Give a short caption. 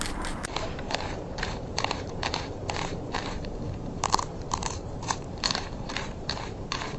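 Eastern cottontail rabbit chewing a raw kale stem close to the microphone.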